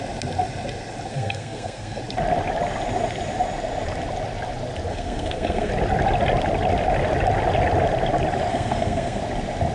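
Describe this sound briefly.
Underwater water noise picked up by a camera in its waterproof housing during a reef dive.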